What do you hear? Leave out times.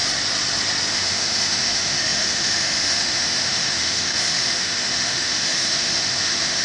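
Aquarium pump running with a steady hum and hiss.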